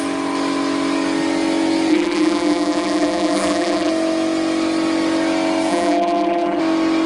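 An air compressor runs with a steady hum while a compressed-air spray gun hisses, spraying wood polish. The highest part of the hiss drops away about five and a half seconds in, and the compressor hum carries on.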